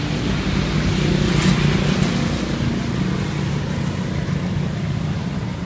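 Road traffic: a motor vehicle's engine running steadily, swelling as it passes about one and a half seconds in.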